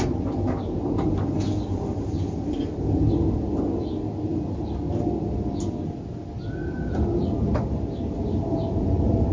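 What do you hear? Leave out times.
Light clicks and taps of small plastic model railway pieces being handled and set down on the layout, over a low, uneven rustling rumble.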